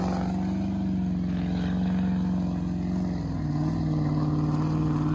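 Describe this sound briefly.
Lifted Ford F-250 King Ranch Power Stroke diesel pickup revving hard while its wheels spin in a grass field.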